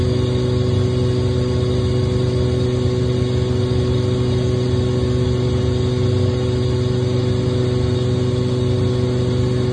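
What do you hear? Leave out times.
Kaeser DSD 201 oil-injected rotary screw air compressor running on load at 7.5 bar, oil at 75°C: a loud, steady hum with several fixed tones over a rushing noise, unchanging throughout.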